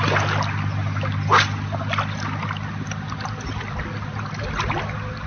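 Waders moving through shallow river water: sloshing, small splashes and trickles, one sharper splash about a second in, over a steady low hum.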